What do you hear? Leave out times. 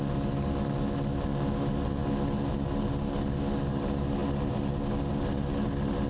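Ford Tri-Motor's three radial engines and propellers running steadily in cruise flight, heard from inside the cockpit.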